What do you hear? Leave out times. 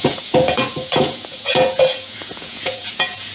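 A utensil scraping and knocking against a nonstick frying pan as fried onion is scraped out into a clay pot: a string of light scrapes and taps.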